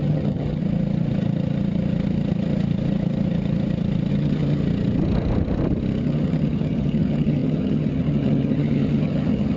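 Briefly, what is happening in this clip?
Four-stroke single-cylinder kart engine, a Briggs & Stratton Animal, running hard at racing speed, its pitch rising and falling with the throttle through the corners.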